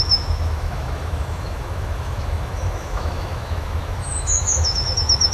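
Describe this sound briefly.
Songbirds singing in woodland.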